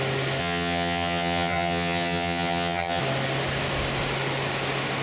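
Two short rising animal calls, about a second apart, over a steady low hum and even background noise.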